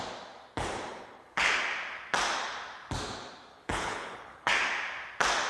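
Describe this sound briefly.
Metal taps on tap shoes striking a wooden floor in a slow cramp roll: toe, toe, heel, heel, alternating right and left feet.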